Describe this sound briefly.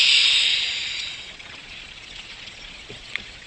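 Scuba diver breathing through a regulator underwater.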